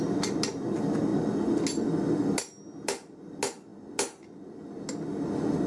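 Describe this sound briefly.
Hand hammer striking a spring fuller on an anvil to fuller a red-hot 24 mm round steel bar.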